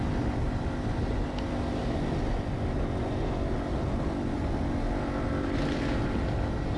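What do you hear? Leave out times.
Yamaha TW200's single-cylinder four-stroke engine running steadily under a moving dual-sport ride, over a heavy low rumble.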